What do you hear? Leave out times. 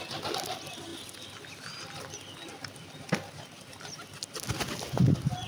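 A flock of feral rock pigeons cooing softly.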